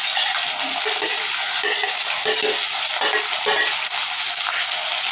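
Vegetables sizzling steadily as they fry in a clay pot. Over the sizzle, a steel spoon makes a series of short scrapes as it pushes chopped tomatoes off a steel plate into the pot; the loudest scrape comes near the end.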